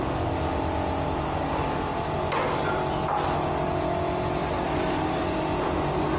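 A machine running with a steady low hum, with a few short sharp knocks about two and a half seconds in, again just after, and near the end.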